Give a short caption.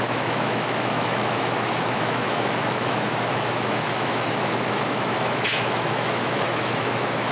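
A steady, even rushing noise like a hiss.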